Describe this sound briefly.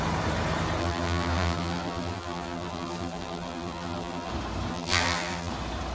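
Detroit Diesel engine of a 2014 Freightliner Cascadia road tractor idling steadily, with a few short sharp hisses of air.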